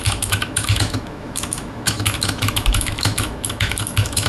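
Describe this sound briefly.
Fast typing on a Thunderobot KC3068 65% mechanical keyboard with Thunderobot blue clicky switches and PBT keycaps: quick runs of sharp clicks in bursts broken by short pauses.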